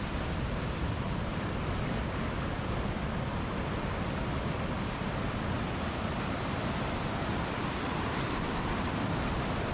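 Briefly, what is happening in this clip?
Ocean surf breaking and washing up over the shallows of a beach: a loud, steady rush of water.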